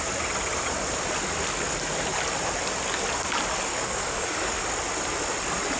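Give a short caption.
Shallow creek water running steadily over a riffle, with a constant high insect drone on top.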